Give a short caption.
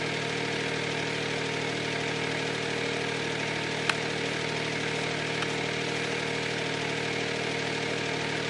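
Ventrac 4520Z compact tractor engine running steadily at idle.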